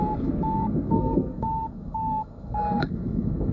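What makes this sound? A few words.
variometer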